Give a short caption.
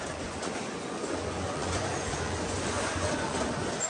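Go-kart being driven over a concrete floor, heard from on board: a steady rumble of tyres and drivetrain.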